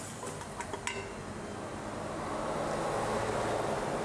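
Food frying in oil in a stainless steel pot on a gas stove. A wooden spoon knocks against the pot near the start and again about a second in, and the sizzle swells from about halfway through.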